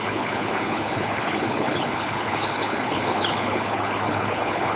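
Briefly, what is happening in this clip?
Small birds chirping and singing on and off over a steady low rumble and hum.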